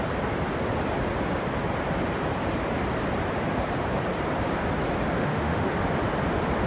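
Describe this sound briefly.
Jet engine noise.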